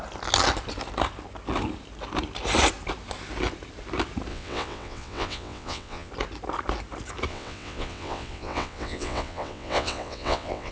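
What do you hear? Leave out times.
Several people chewing and crunching mouthfuls of fresh leaf wraps (ssam) with duck bulgogi and raw onion: a run of many short, crisp crunches and bites, picked up close.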